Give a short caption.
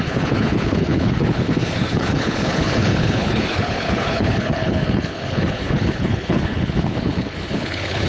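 Honda NC750X's parallel-twin engine running as the motorcycle rides along, its note shifting through the bends, with heavy wind noise buffeting the microphone.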